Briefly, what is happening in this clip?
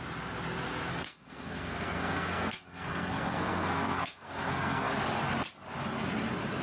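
Hand hammer striking a red-hot rebar fishing-spear head held in tongs on a steel anvil.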